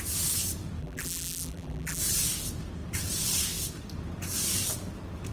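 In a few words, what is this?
broom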